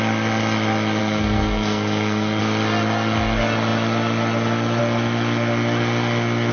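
Portable fire pump engine running steadily at high revs under load while it feeds water to two hose jets, its pitch sagging slightly about halfway through.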